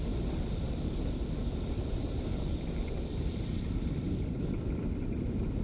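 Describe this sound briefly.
Dragonfly ultralight landing: a steady loud rush of wind across the open airframe and microphone, with the engine underneath.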